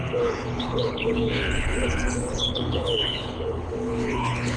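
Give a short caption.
Pigeon cooing in low, repeated notes with small birds chirping over it, against a low steady hum.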